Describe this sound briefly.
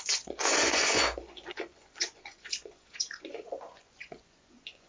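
Close-miked eating of jjajang ramen.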